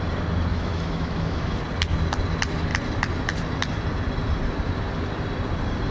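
Steady city traffic rumble. About one and a half seconds in comes a quick run of about seven sharp clicks, roughly three a second, lasting a couple of seconds.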